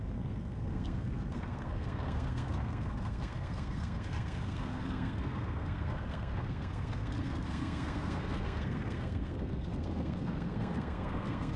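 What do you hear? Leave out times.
Heavy, steady wind rumble on the microphone as it moves along with a ridden e-bike, with a faint wavering whine beneath it.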